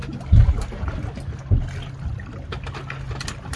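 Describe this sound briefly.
Boat engine running at idle, a steady low hum, with water splashing and sloshing against the hull where a hooked tuna is held alongside. A few dull thumps.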